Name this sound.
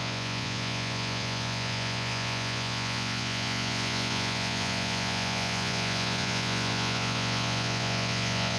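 excavator engine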